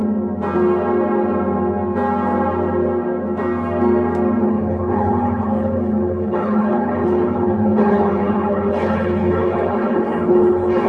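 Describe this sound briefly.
Notre-Dame de Paris cathedral's swinging bronze bells ringing together in a full peal (plenum), heard close up in the belfry: overlapping clangs keep striking at uneven intervals over a deep, continuous hum from the great bourdon.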